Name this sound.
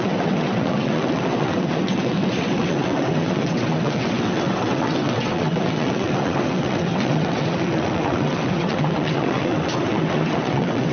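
train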